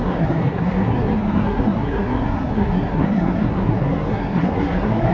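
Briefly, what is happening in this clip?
Car ferry Kuniga's diesel machinery running in a steady low rumble as she gets under way from the quay, with water churning alongside the hull.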